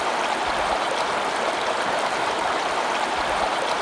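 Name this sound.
water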